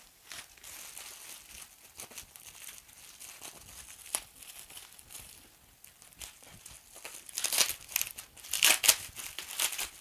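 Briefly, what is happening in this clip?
A parcel bound in brown plastic packing tape being cut and torn open with a knife, its wrapping and the plastic bags inside crinkling, crackling and tearing in irregular handling noises.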